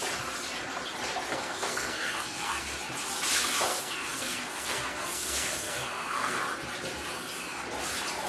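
Water spraying from a handheld shower head over a cat's wet fur as it is rinsed, a steady splashing hiss that swells now and then.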